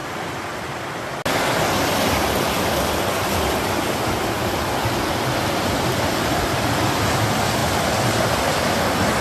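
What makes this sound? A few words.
river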